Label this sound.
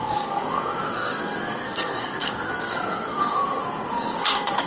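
siren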